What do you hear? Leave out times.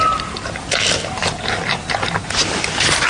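Giant panda chewing a bamboo shoot: irregular crunching and snapping clicks as the woody shoot breaks between its teeth.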